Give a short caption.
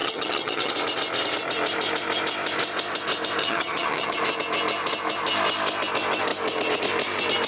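Honda CR500 single-cylinder two-stroke dirt bike engine being kick-started after sitting unused for a long time.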